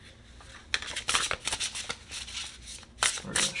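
A deck of oracle cards being shuffled by hand: a run of quick papery rasps that starts about a second in.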